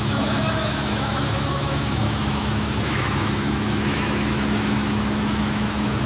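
Steady low mechanical hum under a broad, even hiss: the background noise of a machinery workshop.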